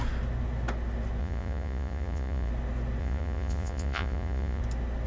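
A few soft computer mouse clicks, the sharpest about four seconds in, over a steady low hum.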